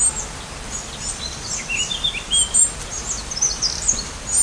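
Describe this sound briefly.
Small birds chirping: many short, high chirps and ticks scattered throughout.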